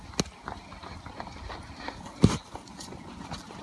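Footsteps of runners and walkers on the concrete floor of a pedestrian underpass, an irregular clatter of steps, with one louder thump about halfway through.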